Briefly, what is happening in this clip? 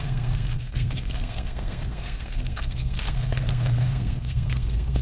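Black-dyed gym chalk being crumbled and broken apart by hand: scattered dry crackles and crunches. A steady low hum runs underneath.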